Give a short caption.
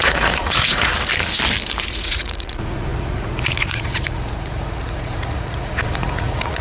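Car tyre rolling slowly over and crushing soft and crunchy things: plastic cups of water beads, slime and a block of jelly. Each crush gives bursts of crackling and squishing over a steady low engine hum.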